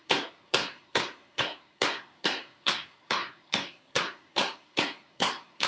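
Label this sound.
hand slaps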